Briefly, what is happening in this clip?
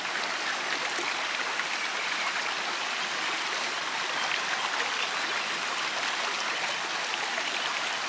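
Shallow river running over rocks and small riffles: a steady, even babble of splashing water.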